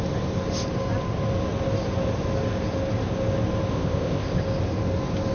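Steady cabin noise of a jet airliner holding on the ground with its engines idling: a low rumble with two faint steady whining tones. A few brief faint hissing ticks come and go over it.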